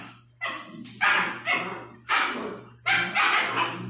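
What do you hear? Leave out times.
Dogs barking and yipping repeatedly, about a dozen short, sharp barks in quick succession, as the dogs play rough. A steady low hum runs beneath.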